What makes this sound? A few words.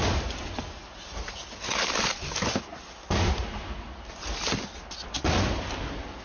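bang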